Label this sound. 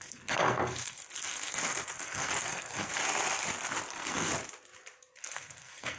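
mailer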